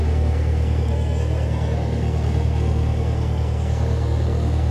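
A narrowboat's inboard diesel engine running steadily while the boat cruises, a constant low drone.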